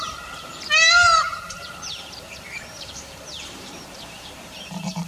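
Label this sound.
peafowl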